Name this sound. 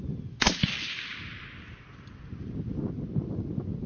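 rifle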